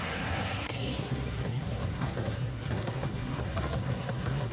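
An engine running steadily at idle, a low even hum, with scattered light clicks on top.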